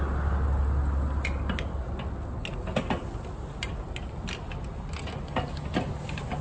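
Metal tongs clicking and clinking against the grate and skewers of a charcoal kettle grill as barbecue skewers are turned: irregular sharp clicks from about one and a half seconds in.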